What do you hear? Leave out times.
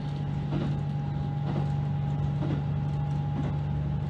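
KiHa 75 diesel multiple unit running at speed, heard from the cab: a steady engine drone with a run of clicks from the wheels over rail joints.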